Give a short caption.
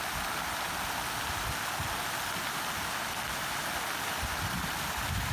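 Water jets of a large public fountain falling and splashing into the basin, a steady hiss of spray.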